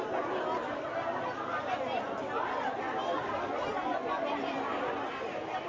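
Crowd chatter: many people talking over one another at a steady level, with no single voice standing out.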